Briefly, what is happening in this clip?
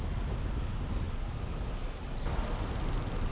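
Car driving slowly through town streets: a steady low rumble of engine and tyres on the road.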